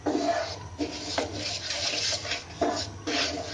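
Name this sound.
spatula stirring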